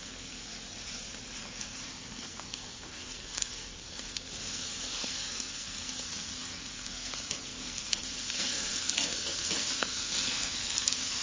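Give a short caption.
Food sizzling on a hot grill, a steady hiss.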